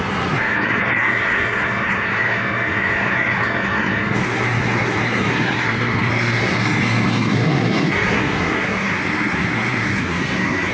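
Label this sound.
car door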